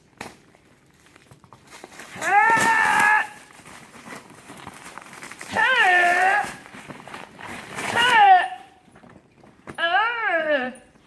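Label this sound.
singing voice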